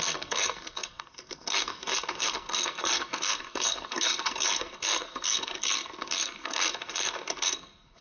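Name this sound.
ratchet wrench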